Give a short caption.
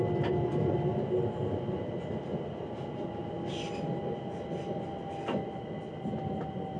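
London Overground electric multiple unit running over curved track and pointwork, heard from the driver's cab: steady running noise with long, slowly falling whining tones and scattered clicks of the wheels over rail joints and points.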